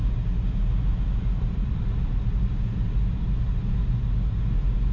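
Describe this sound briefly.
Steady low drone of cockpit noise in a glider in flight.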